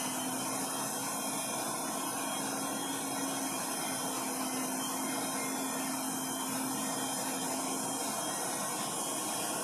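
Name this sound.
gas torch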